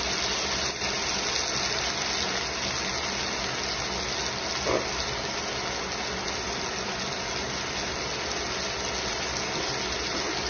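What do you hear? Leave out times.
Chicken thigh sizzling steadily in oil in a stainless steel frying pan.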